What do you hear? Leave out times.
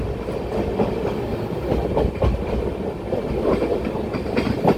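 Express train's coach wheels running on the track, heard from an open coach door: a steady rumble with irregular clattering knocks as the wheels pass over rail joints and points, the loudest knocks coming a few times.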